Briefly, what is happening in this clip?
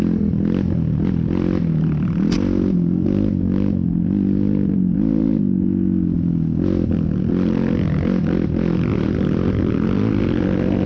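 Off-road dirt bike engine running under load on a rough trail, its revs rising and falling continually with the throttle, with frequent sharp knocks, scrapes and clattering from the bike over the rough ground and brush.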